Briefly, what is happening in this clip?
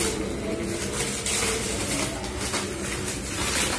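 Newspaper and thin plastic wrapping sheets crinkling and rustling in irregular bursts as food parcels are folded by hand.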